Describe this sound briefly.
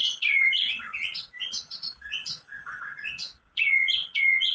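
White-rumped shama singing loudly: rapid, varied phrases of rich whistles and chatter, broken by short pauses.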